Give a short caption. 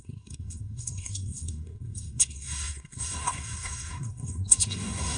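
Steady low hum of a car's interior, with faint scattered clicks and rustles as soda is drunk from a plastic bottle.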